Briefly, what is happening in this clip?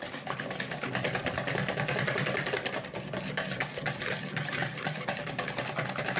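Wire balloon whisk beating powdered sugar into whipped egg whites by hand: a fast, steady swishing and rattling of the wires in the bowl, with a few sharper knocks against the bowl. The sugar is being whisked in until it dissolves.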